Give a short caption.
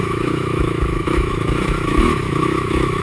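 Honda TRX450R quad's single-cylinder four-stroke engine revving up and down at race pace off-road, heard from an onboard GoPro, with scattered sharp knocks and clatter over rough ground.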